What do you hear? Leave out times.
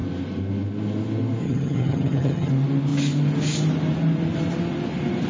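Ikarus-Ganz 280.94 trolleybus with Ganz electric drive running.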